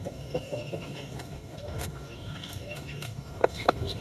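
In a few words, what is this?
chicken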